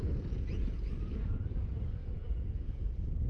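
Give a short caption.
Wind buffeting the microphone, the loudest sound, with the whine of a Traxxas X-Maxx RC truck's brushless electric motor rising and falling faintly as it drives through snow on the hill.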